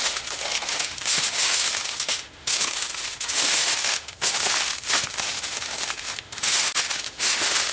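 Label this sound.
aluminium foil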